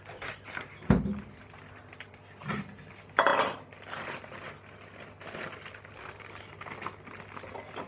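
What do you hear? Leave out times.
Kitchen handling noises: a plastic flour bag rustling and a small metal bowl clattering on a stone countertop, with a run of knocks.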